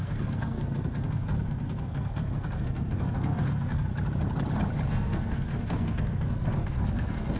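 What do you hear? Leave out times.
Steady low rumble of wind buffeting the microphone, with water sloshing around a small boat at sea.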